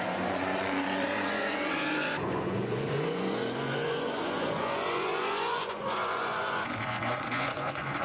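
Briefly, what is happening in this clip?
Several short takes of drag-racing car engines revving and accelerating hard, each rising and falling in pitch, cut abruptly one into the next, with tyre squeal.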